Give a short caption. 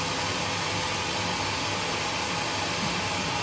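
Sawmill band saw ripping a mahogany beam.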